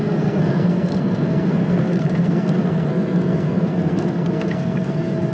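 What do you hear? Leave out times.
Cabin noise of a Boeing 777-300ER rolling out on the runway after landing: a steady rumble from the GE90 engines and the wheels.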